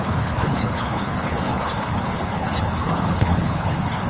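Two short thumps of a soccer ball being struck: one about three and a half seconds in, then a sharper, louder kick near the end as a goalkeeper runs up and shoots a ball off the grass. Steady background hiss throughout.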